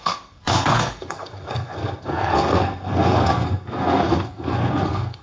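Plastic turbo brush vacuum nozzle knocked down onto a laminate floor about half a second in, then pushed back and forth over the floor about four times, its wheels rolling and scraping in rising and falling strokes.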